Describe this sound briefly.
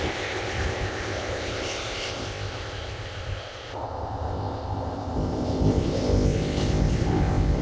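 KTX-Eum high-speed electric multiple-unit train passing at speed: a steady rush of wheels on rails over a deep rumble.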